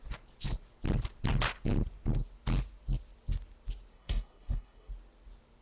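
Quick footsteps thudding on a floor, about three a second, moving away and fading out about four and a half seconds in.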